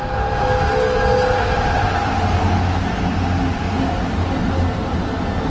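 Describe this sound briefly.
Zurich tram passing close by: a steady low rumble of wheels on the rails with a faint whine in several tones over it.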